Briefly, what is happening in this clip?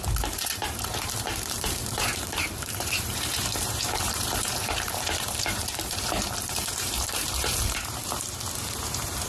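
Eggs sizzling in hot oil in a stainless steel wok, with a wooden spatula repeatedly scraping and knocking against the metal as it breaks the eggs into chunks.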